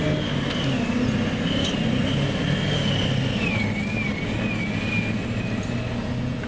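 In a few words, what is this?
scraper engine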